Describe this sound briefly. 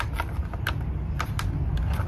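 Prenatal vitamin capsules poured from a pouch into a glass jar, landing in a run of light, irregular clicks.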